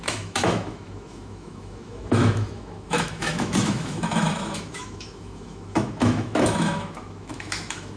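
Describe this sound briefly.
Stainless-steel and aluminium kitchen vessels, lids and mixer-grinder jars being handled and set down on a counter.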